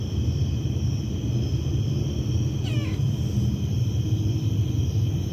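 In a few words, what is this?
cat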